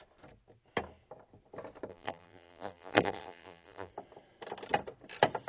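Irregular metallic clicks and knocks of small brackets and bolts being handled and fitted by hand, the loudest about three seconds in and a quicker cluster near the end.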